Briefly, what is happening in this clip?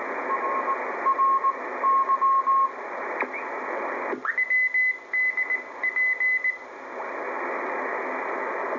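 Shortwave receiver in CW mode being tuned across the 30-metre amateur band: steady band hiss with keyed Morse code tones coming and going as the dial turns.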